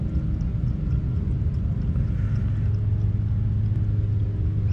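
Cat lapping water inside a plastic watering can, faint small ticks over a steady low rumble.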